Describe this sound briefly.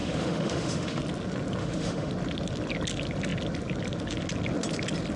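Primus OmniFuel stove burner running steadily under a frying pan, with eggs sizzling and now and then a click or scrape of the spatula against the pan.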